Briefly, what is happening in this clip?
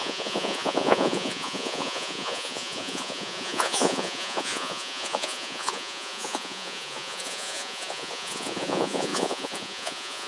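Soft rustling and light clicks over a steady hiss, from gloved hands drawing a needle and cotton twine through a lamb carcass to sew the cavity shut.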